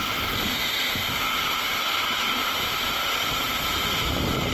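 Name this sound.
wind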